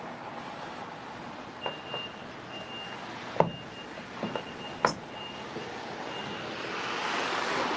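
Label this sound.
vehicle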